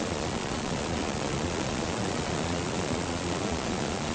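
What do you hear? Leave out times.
Rushing water of a small mountain river, a steady full rush over rocks.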